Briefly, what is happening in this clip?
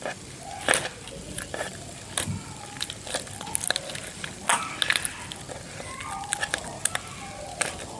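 Hands kneading and squeezing a lump of stiff, hard slime with liquid soap being worked in to soften it, giving irregular sharp clicks and crackling pops.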